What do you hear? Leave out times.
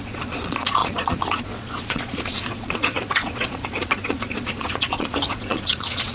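Close-miked eating sounds: chewing and wet mouth clicks of a person eating rice and mutton curry by hand, in many short irregular clicks over a steady low hum.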